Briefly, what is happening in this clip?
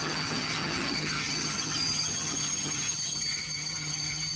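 Freight train of empty flat wagons rolling past: a steady rumble and clatter of steel wheels on rail.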